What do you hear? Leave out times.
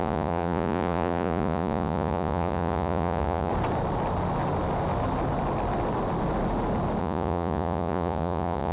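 Steady, loud rushing drone from a motorcycle underway: wind noise over the dash-mounted camera mixed with the engine's low hum and passing traffic.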